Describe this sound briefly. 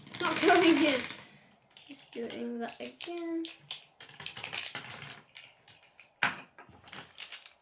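Beyblade spinning tops clattering in a white tray: a rapid, uneven run of sharp clicks and knocks as the spinning tops strike each other and the tray's rim.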